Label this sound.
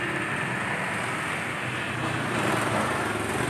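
vehicle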